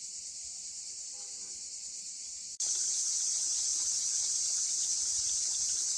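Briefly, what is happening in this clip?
Steady, high-pitched insect chorus of summer crickets.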